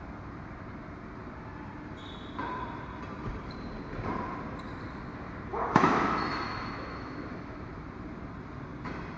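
Badminton racket strings hitting a shuttlecock during a rally: several light hits from the far side of the court, then one loud overhead hit close by about five and a half seconds in, echoing in the hall.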